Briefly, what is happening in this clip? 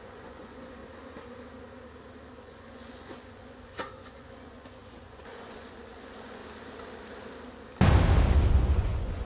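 Honeybee colony buzzing in a steady hum at the open hive.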